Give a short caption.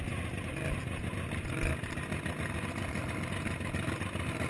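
Racing lawn tractor's small engine running hard at high revs.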